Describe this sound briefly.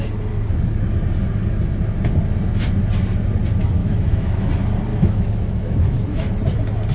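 Street traffic: a steady low rumble of engines and tyres.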